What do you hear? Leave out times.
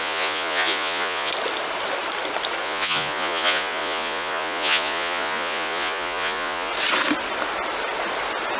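Shallow stream running over stones, with repeated scraping and knocking of a hand tool digging into the gravel and rocks of the streambed. Several sharper clacks stand out.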